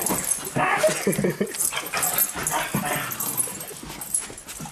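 A large dog giving a string of short, pitched cries during rough play with a man, fading off near the end.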